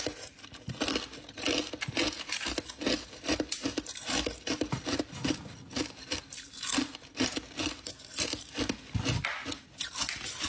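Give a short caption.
Ice being chewed: a dense, irregular run of crisp crunches and cracks that goes on with hardly a break.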